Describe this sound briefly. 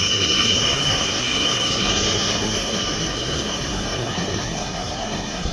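NS Sprinter Nieuwe Generatie electric multiple unit moving along the platform: a rumble of rolling wheels under a steady high whine from the traction equipment. One tone rises in pitch as the train gathers speed.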